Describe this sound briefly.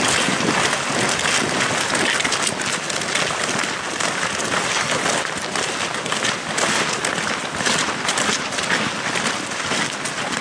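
Boots of a large column of soldiers marching on a snow-covered road, heard as a dense tramp of many footsteps.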